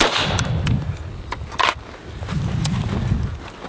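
.45 pistol shot fired at a flexible body armor plate, a loud sharp crack about a fifth of a second in with a brief echo. A second, quieter sharp crack follows just before the two-second mark.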